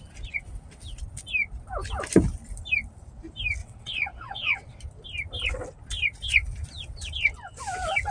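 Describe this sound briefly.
Birds chirping.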